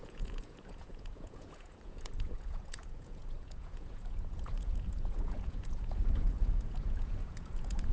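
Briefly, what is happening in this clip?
Split firewood burning in an ammo-can wood stove, crackling with scattered sharp pops, under a heavy, gusting low rumble of wind buffeting the microphone.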